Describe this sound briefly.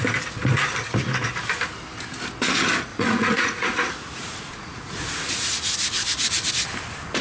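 Hands pressing, rubbing and smoothing sodium silicate moulding sand into a wooden casting flask: gritty scraping of sand on sand and wood.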